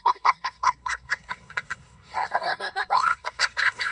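A young boy laughing hard: a quick run of short, high cackles, then after a brief pause about two seconds in, a longer stretch of squealing laughter that slides up and down in pitch.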